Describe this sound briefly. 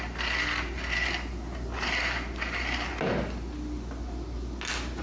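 3D-printed plastic dual-spool string-climbing rocket toy being worked by hand on its string.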